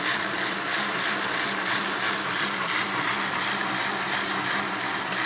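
Electric countertop blender running steadily, its motor humming evenly as it grinds salted black beans, tomatoes and garlic into a thick paste.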